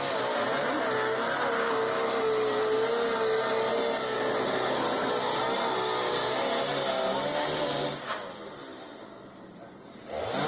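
Two-stroke chainsaw running at high revs while cutting up a hot tub shell, its pitch wavering under load. About seven and a half seconds in it drops back to a quiet idle for about two seconds, then revs up again near the end.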